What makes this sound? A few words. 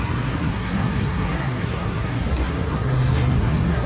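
road traffic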